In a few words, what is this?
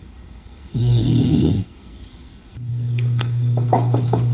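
dog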